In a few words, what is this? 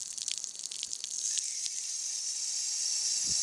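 water spray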